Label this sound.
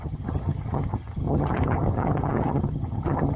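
wind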